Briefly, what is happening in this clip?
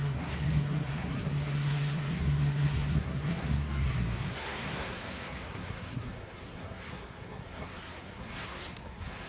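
Wind buffeting the microphone over water lapping around a boat on open water.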